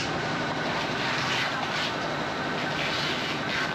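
Steady ambience of a busy covered wet market: an even rushing noise with faint, indistinct activity and no clear single event.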